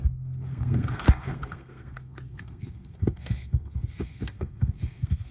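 Phone handling noise: rustling against clothing with many scattered clicks and knocks, over a steady low hum.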